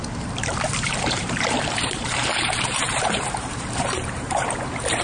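Water splashing and sloshing around a plastic kayak in irregular bursts, starting about half a second in.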